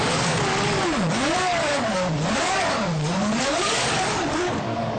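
Red Bull RB1 Formula 1 car's Cosworth V10 engine revving up and down, its pitch dipping and climbing back about three times.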